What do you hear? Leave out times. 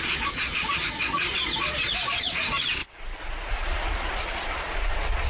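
A roosting colony of Asian openbill storks calling together, with low honking calls under dense, rapid higher chatter.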